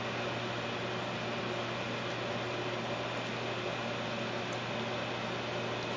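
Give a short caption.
Steady machine hum with an even hiss, unchanging throughout, with a few faint ticks.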